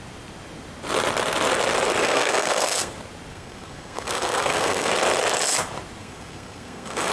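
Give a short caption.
Wool being carded between a pair of wooden hand cards.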